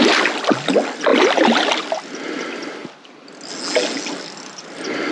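A large hooked trout splashing and thrashing at the water's surface during the fight. The splashes come in a quick run during the first two seconds, then fade to quieter water sounds.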